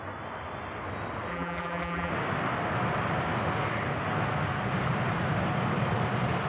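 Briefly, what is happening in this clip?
Boeing 787-8 Dreamliner's jet engines roaring during the landing rollout just after touchdown.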